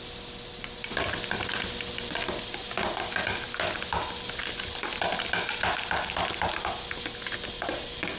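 Wire whisk beating a thick mayonnaise-and-mustard sauce in a small bowl: rapid, irregular clicking and wet scraping of the wires against the bowl's sides, starting about half a second in.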